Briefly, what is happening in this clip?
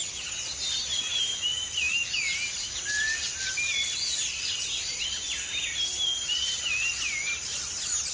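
Tropical forest ambience.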